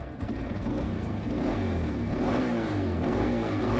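Dirt bike engine being revved with the twist-grip throttle, its pitch rising and falling in repeated quick blips that grow louder about a second in; so loud.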